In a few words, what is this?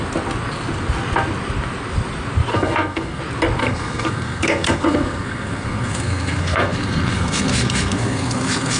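rib hooks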